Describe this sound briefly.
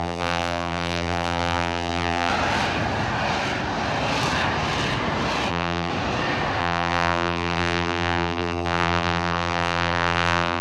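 Loud, steady jet noise from an F-35B Lightning II hovering in vertical-lift mode on its F135 engine and shaft-driven lift fan. The noise swells and eases slightly as the jet holds its hover.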